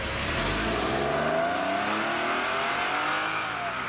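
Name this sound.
sports car engine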